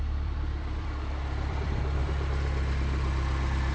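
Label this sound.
car engine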